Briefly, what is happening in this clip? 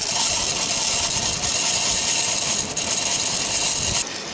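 Raw green coffee beans rattling and tumbling inside a handheld metal bean roaster that is shaken over a gas camp stove, early in the roast.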